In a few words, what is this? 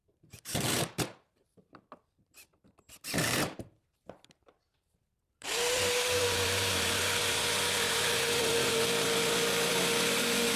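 jigsaw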